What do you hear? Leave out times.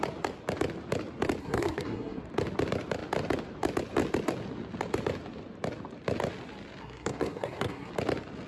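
Dense, unbroken barrage of fireworks: many bangs and crackles from shells bursting overhead and firecrackers, overlapping without a pause.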